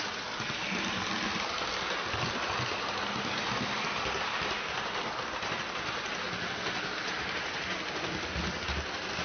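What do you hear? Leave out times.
Hornby HST model train running along the layout track.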